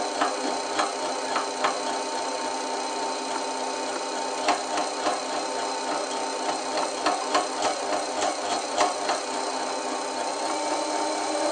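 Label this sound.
lathe grinder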